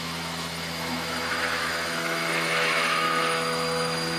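CNC router's 48 V DC spindle running with a 1/8-inch bit milling a pocket in aspen: a steady motor hum and whine, with the rasp of the bit cutting wood swelling up about two seconds in and easing off near the end.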